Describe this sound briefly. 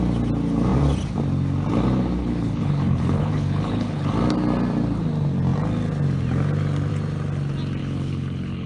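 Engines of lowered sports cars running as they drive slowly out one after another, with repeated blips of throttle revving up and dropping back.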